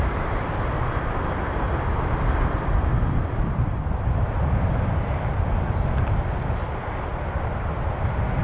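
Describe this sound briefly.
Jet airliner engine noise, loud and continuous.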